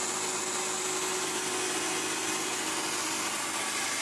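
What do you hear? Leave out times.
CNC milling machine's end mill cutting the worn seal groove off a 1934 Packard rear-axle hub: a loud, steady whirring hiss of the spindle and cut.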